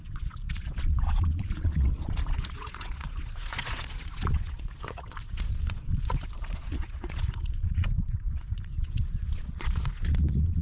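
Hands squelching and sloshing through shallow mud and water while groping for fish, with irregular wet splashes and small clicks.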